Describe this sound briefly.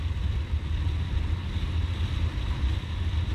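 Ducati Multistrada motorcycle engine running steadily while riding.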